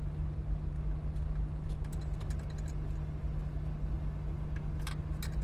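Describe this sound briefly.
Car driving at expressway speed.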